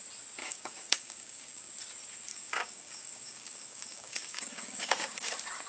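Wood fire crackling in a metal barrel stove, with scattered sharp clicks and the odd knock. About two-thirds of the way in, a steadier hiss comes up and the crackling gets busier.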